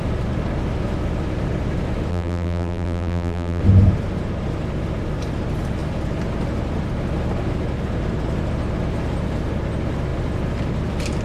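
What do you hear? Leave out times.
Kenworth W900L semi truck's diesel engine running steadily at highway speed, with road noise, heard from inside the cab.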